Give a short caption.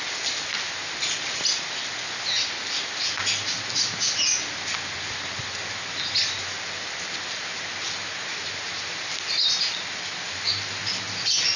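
Rain falling steadily on paving and leaves: a constant hiss with frequent short, higher sounds scattered through it.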